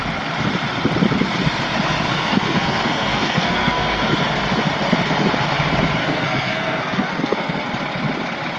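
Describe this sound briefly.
International DT466 7.6-litre inline-six diesel engine of a 2002 International 4700 dump truck running at a steady idle.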